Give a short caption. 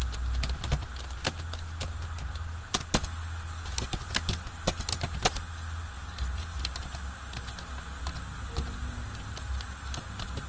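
Computer keyboard typing: irregular keystroke clicks over a steady low hum.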